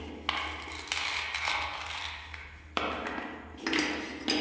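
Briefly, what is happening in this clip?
Hard plastic toy fruit pieces being handled, pressed together and pulled apart.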